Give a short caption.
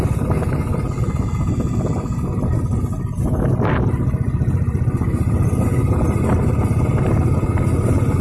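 A road vehicle's engine runs steadily on the move, a constant low drone mixed with road and wind noise.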